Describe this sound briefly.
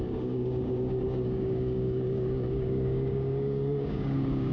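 Kawasaki Ninja H2's supercharged inline-four engine pulling away and accelerating.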